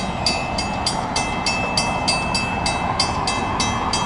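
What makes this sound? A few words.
crossing bell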